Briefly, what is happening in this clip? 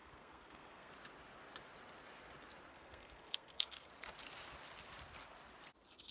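Fixed-blade knife whittling a green stick into a tent peg.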